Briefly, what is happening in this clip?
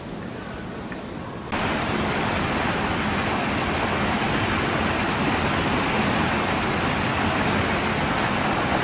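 Outdoor ambience: steady high-pitched insect trilling over a soft hiss.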